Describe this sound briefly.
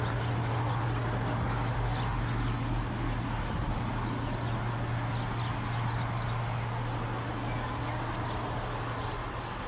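Two EMD G26CW diesel locomotives (HŽ 2062 series), with Roots-blown two-stroke engines, running under power with a steady low drone as they haul a freight train away. The sound slowly fades over the stretch.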